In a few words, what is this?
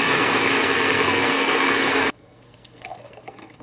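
blender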